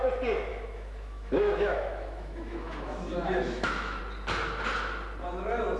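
Men's voices talking and calling out in an echoing hall, with a sudden sharp knock about one and a half seconds in.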